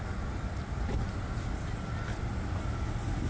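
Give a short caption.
Steady low rumble of car traffic in a busy parking lot.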